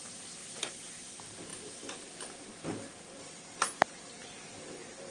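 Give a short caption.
Metal clinks and knocks from hands working on the underside of an industrial flatlock sewing machine.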